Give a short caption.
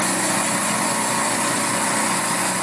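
Homemade band sawmill running steadily: its small gasoline engine drives the band blade through a log as the carriage is pushed along.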